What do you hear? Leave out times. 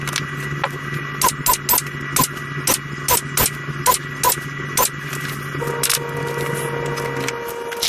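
Runs of sharp metallic clicks, sped up, from clecos and cleco pliers being worked on an aluminium RV-10 rudder skeleton.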